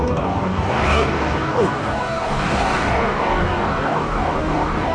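Fire engine siren sounding in a fast, repeating up-and-down yelp, about three rises a second, over a steady low rumble.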